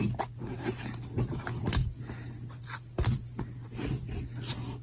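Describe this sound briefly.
Trading cards handled and flipped through by hand: scattered light clicks and rustles as cards slide against each other off the stack.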